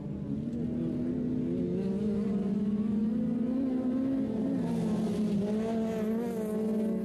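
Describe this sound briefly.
Autocross race car engines revving hard on a dirt track.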